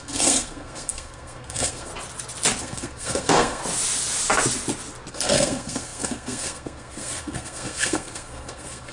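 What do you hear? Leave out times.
Cardboard shipping case being handled and opened by hand: scattered scrapes, rustles and knocks on the cardboard.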